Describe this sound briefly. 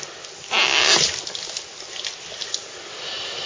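Kitchen knife cutting into the crust of a roasted stuffed chicken on a plastic cutting board: faint scrapes and small clicks.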